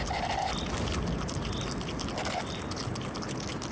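Alpine marmot eating a carrot: scattered crunchy clicks of chewing, with two short rough noises, one at the start and one about two and a half seconds in, over a steady low background.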